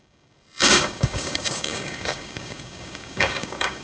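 Handling noises: a sharp knock about a second in, following dead silence, then light clicks and rustles, with another small cluster of clicks near the end.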